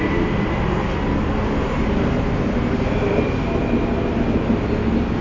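Steady low rumble of city motor traffic.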